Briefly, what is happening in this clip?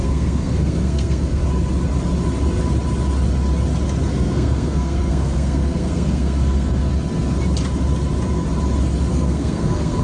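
Turboprop aircraft in flight, heard from inside the cabin: a steady deep rumble of engine and airflow with a thin, steady high whine over it.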